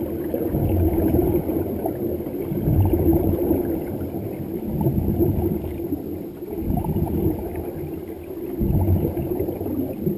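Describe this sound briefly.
Muffled underwater bubbling and rumble of air escaping from the dive helmets of an underwater reef walk.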